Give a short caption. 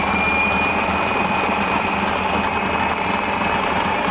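Electric stand mixer's motor running steadily as it mixes biscuit dough.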